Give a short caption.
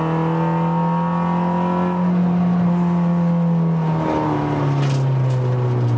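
Volkswagen Polo's engine heard from inside the cabin, driven hard through a slalom course, its revs holding, dropping sharply and climbing again.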